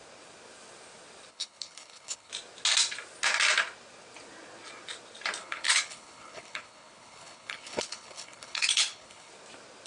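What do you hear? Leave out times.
3D-printed plastic pins being pushed into a printed block, and the block being fitted onto the printed crossbow body.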